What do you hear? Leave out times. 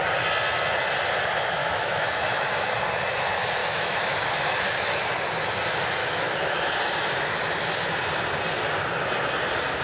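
Jet airliner engines running loud and steady.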